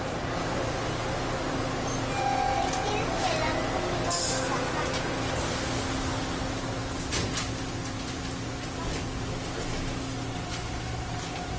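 Inside a subway car at a station stop: a steady low hum from the car's equipment under the chatter of passengers, with a short, loud hiss of air about four seconds in and a few sharp clicks a few seconds later, as the train gets ready to leave the station.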